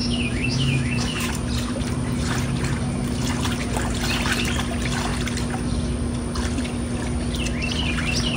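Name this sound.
pool water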